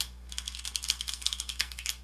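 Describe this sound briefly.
Typing on a computer keyboard.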